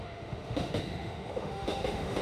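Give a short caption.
Kintetsu electric train passing through without stopping, a loud rumble with wheels clattering over the rail joints.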